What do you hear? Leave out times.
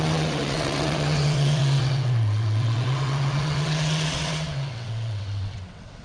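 Lifted Jeep Cherokee's engine revving up and down as it drives through about six inches of snow.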